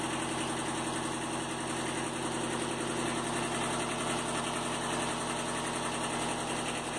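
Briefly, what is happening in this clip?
Kubota B7000 compact tractor's diesel engine idling steadily.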